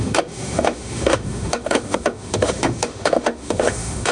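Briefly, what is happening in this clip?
Steel open-end wrenches clicking and clinking irregularly against each other and the fittings while A/C hose fittings on an accumulator are tightened with a backup wrench, over a steady low background rumble.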